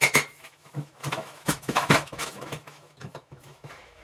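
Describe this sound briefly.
A handful of sharp knocks and clicks.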